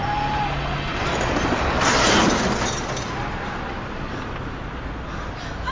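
Car engine running, with a loud grinding crash about two seconds in as the car scrapes the metal gate, throwing sparks. Short whimpering cries come near the start and again near the end.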